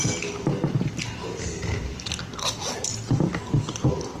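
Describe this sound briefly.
A person eating fried noodles with a spoon: chewing, with irregular sharp clinks of the metal spoon on the ceramic plate.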